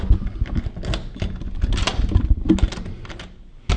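Key rattling and turning in a door's lock cylinder: a run of irregular metallic clicks, with a sharp click near the end.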